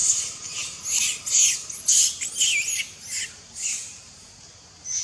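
Macaque monkey giving a rapid series of short, shrill squeals and squawks, about two a second, some wavering in pitch. They thin out to a single call near the end.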